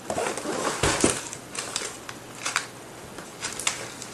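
Cardboard box and plastic medicine sachets being handled: irregular rustling and crinkling with scattered clicks, and a dull thump about a second in.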